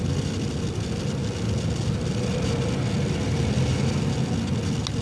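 Steady low background rumble with a faint constant hum, and one sharp click about four and a half seconds in followed by a couple of fainter ticks.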